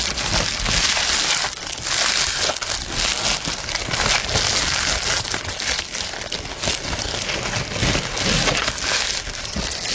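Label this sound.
rustling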